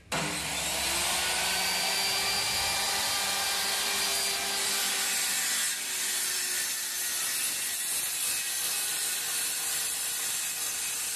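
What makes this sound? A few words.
circular saw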